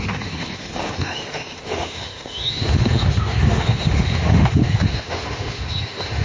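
Footsteps crunching on gravel, heaviest from about two seconds in, over a faint high whine from the Axial SCX24 micro crawler's small electric motor as it drives across the stones.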